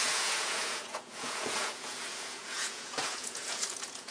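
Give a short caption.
Unboxing sounds.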